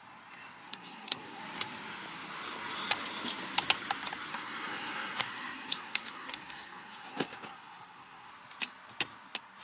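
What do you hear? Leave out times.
Scattered light clicks and clinks of metal tools and plastic chainsaw parts being handled during hand disassembly of a Stihl MS 170's engine.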